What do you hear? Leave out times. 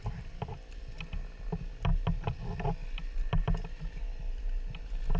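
A tree climber's rope, hardware and movement against the branches: irregular knocks and clicks over a steady low rumble.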